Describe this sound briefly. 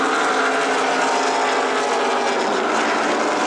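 NASCAR Truck Series race trucks' V8 engines running past, several at once, their pitch rising and falling as they go by.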